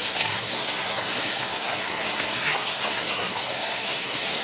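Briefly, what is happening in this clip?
Steady rain falling on leaves and potted plants, an even hiss scattered with many small drop hits.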